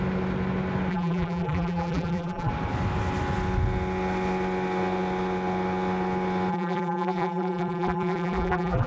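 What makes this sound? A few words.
boat motor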